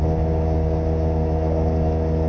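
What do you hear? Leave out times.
Ram 2500 pickup truck engine running at a steady pitch under wind noise on the microphone.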